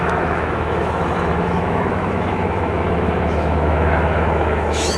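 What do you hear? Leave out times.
Helicopter in flight: a steady low drone of rotor and engine under a broad rushing noise.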